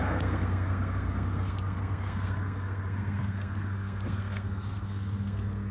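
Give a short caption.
A motor engine running steadily with a low hum.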